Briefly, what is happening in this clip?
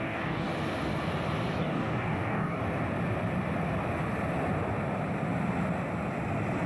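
Twin CFM56-7 turbofan engines of a Boeing 737-700 business jet running at taxi power: a steady, loud jet rush and hiss.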